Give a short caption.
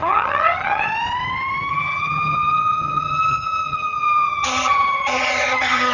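Fire engine's Federal Signal EQ2B mechanical siren winding up and slowly coasting down.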